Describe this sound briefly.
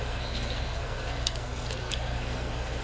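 Steady outdoor background of low hum and even hiss.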